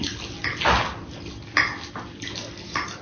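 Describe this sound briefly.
Utensils clinking and scraping against plates and bowls while spicy laphing and ramen noodles are eaten, in scattered short clicks.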